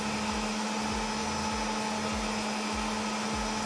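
Kenwood Cooking Chef stand mixer's motor running steadily at maximum speed with a constant hum, beating egg yolks, sugar and amaretto into a sabayon.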